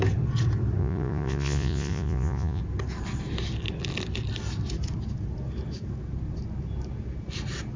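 Fingers handling a fishing hook and monofilament line while a knot is pulled tight, making faint scattered rubbing and small clicks over a low steady rumble.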